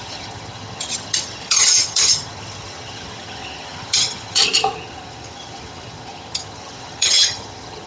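A metal utensil clinking and clanking against a cast iron dutch oven and its contents, in short clusters about a second in, around four seconds in and near the end, one clank ringing briefly. A faint steady hum runs underneath.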